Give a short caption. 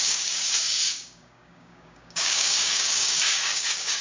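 Nitrogen blow gun blasting gas over a circuit board to dry it.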